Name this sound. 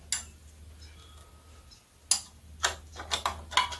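hand tool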